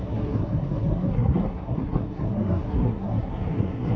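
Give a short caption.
Airflow of paraglider flight buffeting the camera microphone: a loud, continuous rush of wind noise, heaviest in the low end, surging and easing in gusts.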